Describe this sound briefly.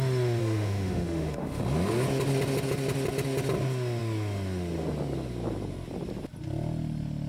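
2015 Audi S3's turbocharged four-cylinder engine and exhaust, stage 1 tuned.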